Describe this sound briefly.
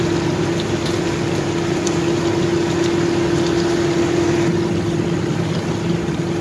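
Chicken in soy and fish sauce simmering in a wok, with faint scattered bubbling pops over a steady hum and hiss.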